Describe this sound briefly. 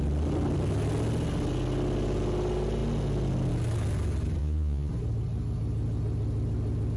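Loud 5.7-litre Hemi V8 of a 2004 Dodge Ram 1500, running through a straight pipe with the muffler and resonator deleted. It is revved several times, its pitch rising and falling.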